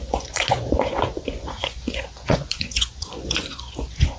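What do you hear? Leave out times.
Close-miked chewing and wet mouth clicks from eating chocolate cream cake with strawberries, continuing steadily.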